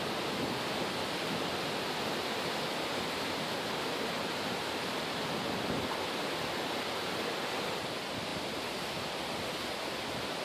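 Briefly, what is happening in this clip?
Muddy floodwater rushing and churning in standing waves around a concrete bridge pier: a loud, steady wash of turbulent water noise.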